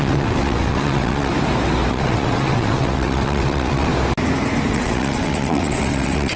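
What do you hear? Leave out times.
Heavy diesel engine of a mobile crane running steadily during setup, a low continuous drone.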